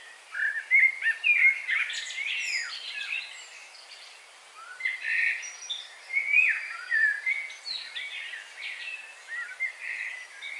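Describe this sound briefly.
Small birds chirping and twittering in repeated bouts over a faint steady hiss of background noise.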